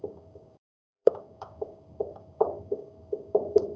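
Dry-erase marker knocking and tapping against a whiteboard as letters are written, a string of short taps about three a second. The sound cuts out completely for half a second about a second in.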